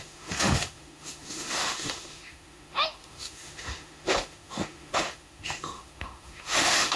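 Scattered knocks and clinks of metal dishes being handled and set down, the loudest about half a second in, with a short rustle near the end.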